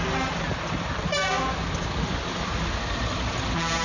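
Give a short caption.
Lorry air horns blowing.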